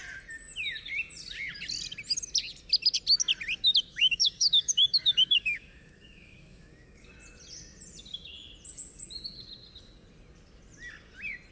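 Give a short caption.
Songbirds singing.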